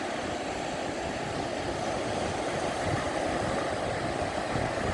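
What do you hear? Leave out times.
Steady wash of surf breaking on a beach, choppy wind-driven waves.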